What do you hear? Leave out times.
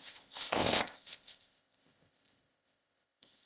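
Glossy magazine pages being turned by hand.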